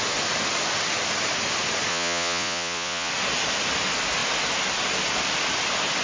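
Waterfall: a loud, steady rush of falling water, easing slightly for a moment about two and a half seconds in.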